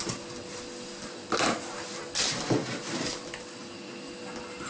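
A few sharp taps and clacks of a plastic dough scraper and hands working on a wooden table: one about one and a half seconds in, then two more within the next second or so, over a faint steady hum in a quiet room.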